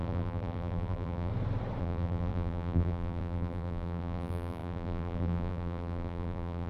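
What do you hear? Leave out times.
Car driving in heavy rain: a steady rush of rain and tyre noise.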